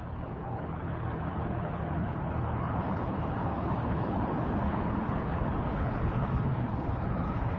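Steady road traffic noise, slowly growing louder.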